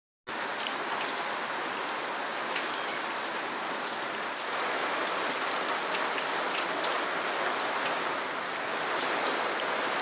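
Steady rain falling, starting suddenly about half a second in, with individual drops ticking now and then over the even hiss.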